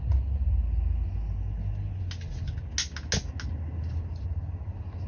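Long-reach lighter handled and clicked, with a few light clicks and two sharp ones about three seconds in, over a low steady rumble.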